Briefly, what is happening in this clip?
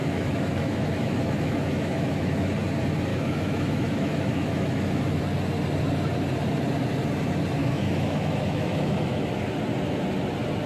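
Single-engine propeller engine of a Bristell light aircraft running steadily in flight, heard inside the cockpit as a constant drone with a hiss over it.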